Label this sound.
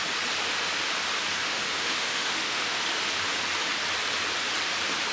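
waterfall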